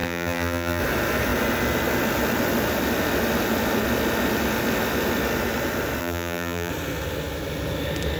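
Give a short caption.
Dayton 125,000 BTU portable oil-fired forced-air heater running and lit.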